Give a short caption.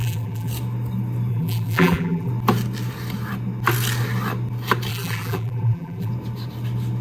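Knife cutting vegetables on a chopping board: a few sharp knocks of the blade against the board, with some scraping between them.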